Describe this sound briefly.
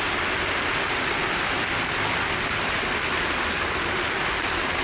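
Steady splashing of fountain jets falling into a shallow pool, with the hum of road traffic underneath.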